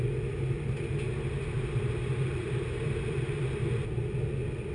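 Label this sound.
boat engine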